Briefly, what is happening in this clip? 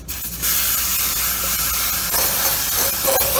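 Preval aerosol spray sprayer misting body paint: two short spurts.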